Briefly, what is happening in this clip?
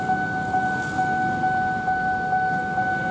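Railway level-crossing warning alarm sounding one steady, unbroken high tone as the barrier is down, over the low rumble of motorbike engines waiting and passing at the crossing.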